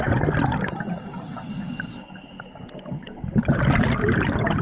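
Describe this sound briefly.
Scuba diver breathing through a regulator underwater.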